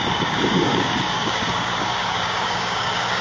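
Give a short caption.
Kubota M6040SU tractor's diesel engine running steadily while pulling a cultivator through dry soil.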